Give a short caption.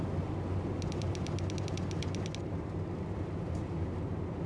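Steady low rumble of a car driving on a paved road, heard from inside the car.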